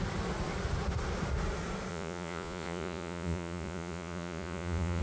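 Honeybee colony buzzing in an open multi-storey hive: a steady, even hum from many bees on the frames and box walls. A couple of low bumps come about a second in.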